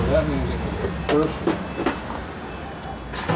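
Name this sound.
hand tools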